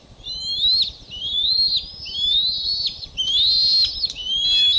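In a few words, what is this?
bald eaglet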